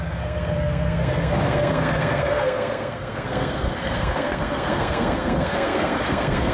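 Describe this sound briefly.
Metra diesel commuter train passing at speed close by without stopping.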